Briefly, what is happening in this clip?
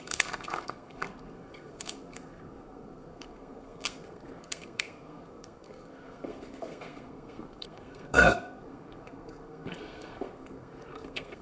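Close-miked mukbang eating of snow crab legs and shrimp: chewing and biting with wet mouth sounds, scattered with sharp cracks and clicks.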